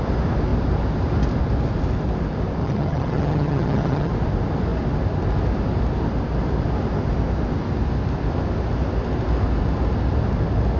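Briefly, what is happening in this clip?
Semi truck driving at highway speed, heard from inside the cab: a steady, deep rumble of diesel engine and tyre noise.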